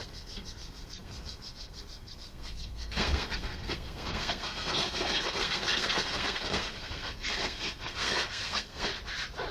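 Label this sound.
scrubbing pad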